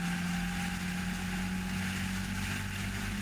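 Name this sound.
race car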